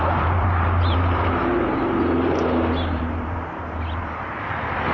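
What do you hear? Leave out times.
Road traffic.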